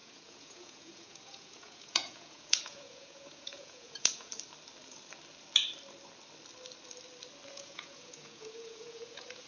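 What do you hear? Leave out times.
Egg omelette with chopped vegetables frying in oil in a metal frying pan, a quiet sizzle with scattered crackling pops.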